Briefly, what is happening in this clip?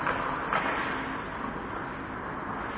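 Ice hockey in play: a steady wash of skate and arena noise, broken by sharp knocks of sticks, puck and boards.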